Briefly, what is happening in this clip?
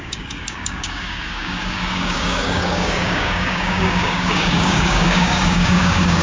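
A motor vehicle engine running close by.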